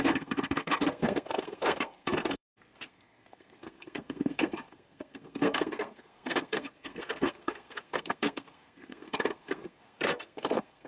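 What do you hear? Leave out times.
Power drill running as it bores through the sheet steel of an ammo can.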